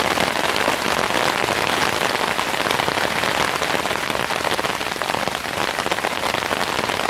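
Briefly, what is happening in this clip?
Rain falling on an umbrella, heard from beneath it.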